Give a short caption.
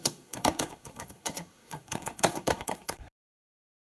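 Typing on a computer keyboard.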